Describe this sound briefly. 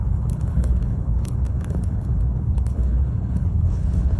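Small twig fire burning on a cotton-pad fire starter.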